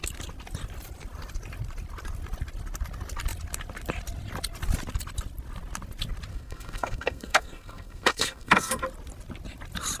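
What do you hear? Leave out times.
Close-miked eating sounds: wet chewing and lip-smacking of mouthfuls of curry and rice eaten by hand, heard as quick, irregular clicks over a low rumble.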